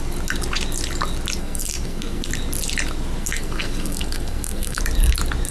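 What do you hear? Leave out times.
Close-miked wet mouth sounds of ASMR spit painting: a steady patter of tongue clicks, licks and spit smacks.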